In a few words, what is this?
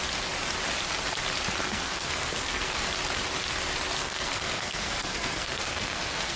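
rain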